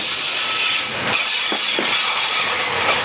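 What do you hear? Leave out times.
A JR Freight container train passing close by.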